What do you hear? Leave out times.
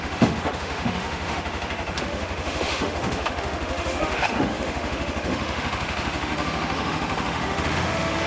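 Arctic Cat Prowler 700 XTX utility vehicle's single-cylinder engine idling steadily while a heavy axle is lowered from a chain hoist.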